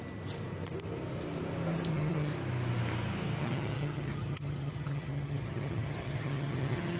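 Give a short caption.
A motor vehicle engine running close by.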